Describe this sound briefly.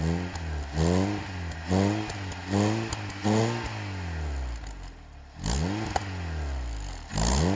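Peugeot 206 CC's 1.6 16-valve four-cylinder petrol engine free-revving through a Supersprint sport exhaust, heard at the tailpipe.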